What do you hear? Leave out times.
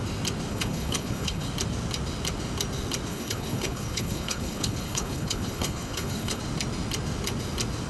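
Brass mechanical clock movement ticking quickly and evenly as its escapement runs, over a steady low background noise.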